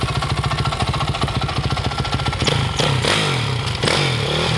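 2006 Honda CRF450R's single-cylinder four-stroke engine idling with an even, rapid pulse, then revved in several quick throttle blips from about halfway, the pitch rising and falling with each.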